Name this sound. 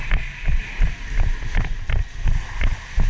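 footsteps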